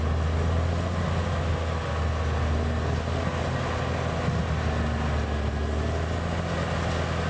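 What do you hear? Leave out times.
Caterpillar D6R XL crawler bulldozer's diesel engine running steadily as the dozer pushes a blade-load of dirt and rocks.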